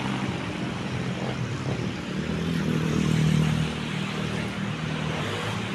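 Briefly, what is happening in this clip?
Road traffic going by: motorcycles and cars passing close, their engines swelling and fading one after another over a steady street din.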